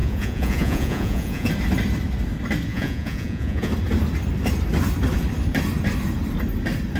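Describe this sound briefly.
Freight train of empty centerbeam flatcars rolling past close by: a steady heavy rumble of steel wheels on rail with a continuous clickety-clack of wheels over the joints.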